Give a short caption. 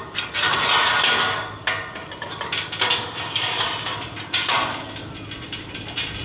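Metal pipes scraping and clanking against a steel frame as they are slid into its sockets, metal on metal, with a run of sharp knocks.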